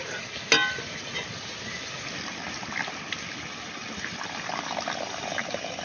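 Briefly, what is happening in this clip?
Periwinkle and papaya curry sizzling in a metal kadai, with a metal spatula stirring and scraping it and knocking against the pan several times.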